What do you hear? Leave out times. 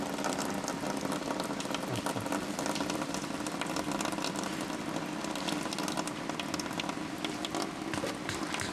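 Water splashing and trickling off the paddles of a turning homemade waterwheel, a dense patter of small splashes.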